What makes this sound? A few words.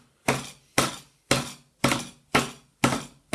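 cup tapping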